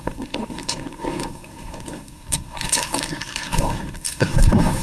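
Close-miked drinking from a paper cup: a sip and swallow, then soft wet mouth noises and small clicks, with a few louder handling knocks near the end.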